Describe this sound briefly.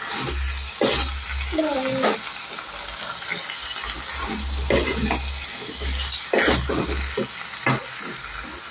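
Wooden spoon stirring githeri (maize, peas and potato chunks) in an aluminium pot, with scattered knocks and scrapes against the pot over a faint sizzle.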